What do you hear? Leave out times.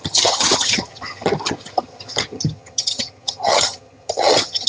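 Foil-wrapped Bowman Chrome trading card packs crinkling and rustling, with cardboard scraping, as a hobby box is opened and the packs are pulled out and stacked. The sound comes in many short, irregular bursts.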